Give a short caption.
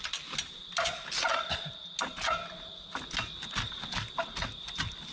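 Trials bike hopping and balancing up onto a granite boulder: an irregular run of sharp knocks and clicks from tyres and wheels striking rock and the bike's chain and parts rattling.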